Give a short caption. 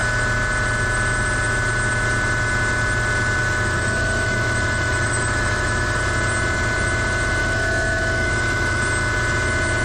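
Ultrasport 555 helicopter's turbine engine running steadily, heard from inside the cockpit: several high, steady whine tones over a deep drone.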